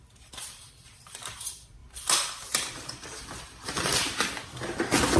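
Light clicks and rattles of a small aluminium tripod being handled, its legs worked and folded, with a louder stretch of handling noise near the end.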